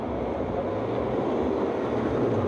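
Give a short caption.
Street traffic: cars and a truck passing on the road, a steady rush of tyre and engine noise.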